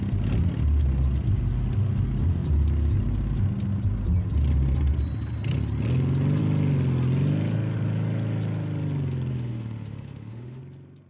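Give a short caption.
A motor vehicle engine running and revving, its pitch rising and falling several times, with scattered clicks.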